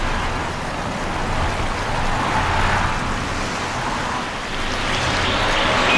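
Wind blowing in gusts that swell and fade every couple of seconds, over a low rumble.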